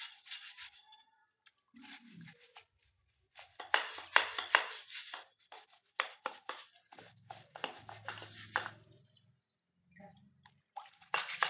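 A hand brush scrubbing a wet cast-aluminium motorcycle brake plate over a basin of water, in several bursts of quick rasping strokes with short pauses, as grease and dirt are scrubbed off.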